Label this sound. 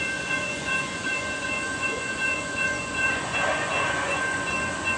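crossing bell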